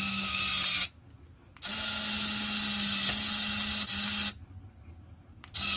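Small electric motor and Meccano gearing of a model traction engine whining in three bursts of about two seconds each, switched on and off by radio remote control to work the steering.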